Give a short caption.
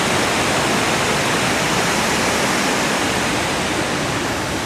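Steady rushing of water pouring through a dam's spillway, with the gates opened to release water for irrigation.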